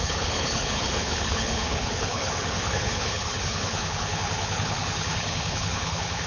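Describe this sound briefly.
Class 66 diesel locomotive, its two-stroke V12 engine running as it moves away along the track.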